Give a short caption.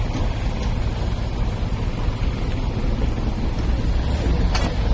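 Vehicle engine idling amid steady outdoor noise.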